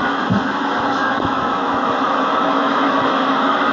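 Steady rushing background noise of stock cars running on track, heard through a televised race broadcast, with one sharp click about one and a half seconds in.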